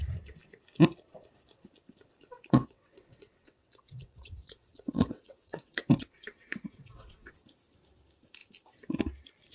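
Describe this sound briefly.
Nanny goat licking and nuzzling her newborn kid: a scattered series of short wet smacks and clicks from her mouth, about eight in all.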